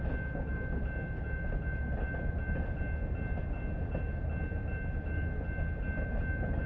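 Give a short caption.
Train running with a low rumble that slowly grows louder, under a steady high whine that holds throughout.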